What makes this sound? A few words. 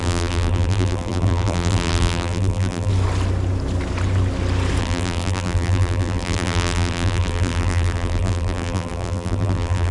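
wind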